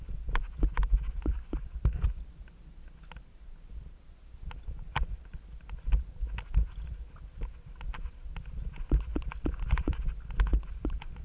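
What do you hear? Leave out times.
Mountain bike riding over a rough dirt trail: many sharp knocks and rattles from the bike jolting over bumps, over a low thumping rumble.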